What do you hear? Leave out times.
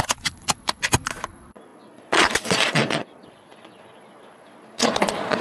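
Car tyre crushing toys: a plastic Darth Vader helmet cracking and snapping in quick runs of sharp clicks.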